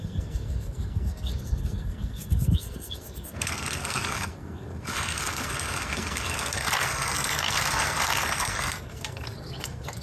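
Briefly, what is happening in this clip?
Hands working raw trout fillets on an enamel tray, with light taps and handling noises.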